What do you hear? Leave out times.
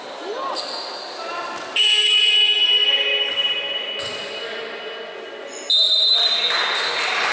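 Basketball game in an echoing gym: a dribbled ball bouncing, sneakers squeaking and players' voices during play.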